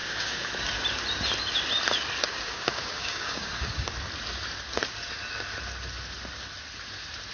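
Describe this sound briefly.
Rain falling on wet paving.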